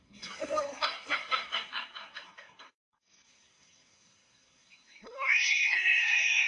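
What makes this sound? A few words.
cat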